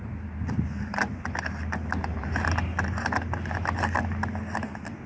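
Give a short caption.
Plastic fuel filler cap being unscrewed by hand: a run of quick clicks from the cap as it turns, over a steady low hum.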